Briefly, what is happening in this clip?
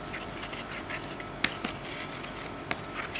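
Plastic mailing bag crinkling and rustling as it is pulled away from a cardboard box.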